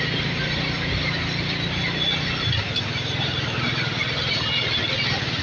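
A small engine running steadily, a low hum, under outdoor street background noise.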